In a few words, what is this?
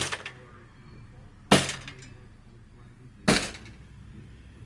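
tool strikes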